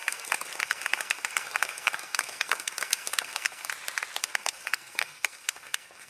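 Audience applauding, a dense patter of clapping that thins out and fades away near the end.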